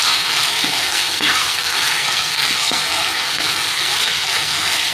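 Citron pieces, ginger and green chillies sizzling in oil in a nonstick kadai, stirred with a wooden spatula. A steady frying hiss runs throughout, with a few soft taps of the spatula against the pan.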